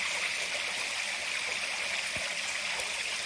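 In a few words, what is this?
stream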